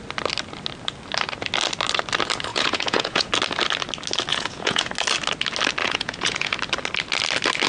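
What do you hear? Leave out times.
Foil trading-card pack wrapper crinkling and tearing as it is handled and ripped open, in a long run of rustles and crackles that stops and starts.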